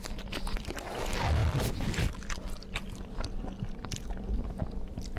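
Close-miked chewing and mouth sounds from eating spicy seafood: wet smacks and quick clicks, with a brief rustle about one and a half seconds in.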